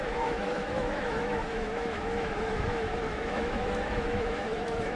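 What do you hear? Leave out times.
Electric mountain bike's motor whining steadily in turbo assist mode, its pitch wavering slightly, over a low rumble of wind and tyres on the dirt trail.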